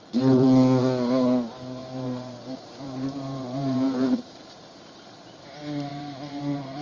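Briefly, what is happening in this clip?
European hornet wings buzzing in two bouts.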